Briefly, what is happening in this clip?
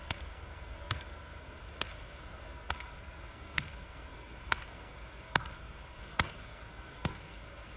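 Steady hammer blows driving a ground stake to anchor an inflatable water slide.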